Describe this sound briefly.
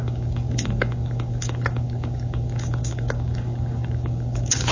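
Kitten suckling from a nursing bottle.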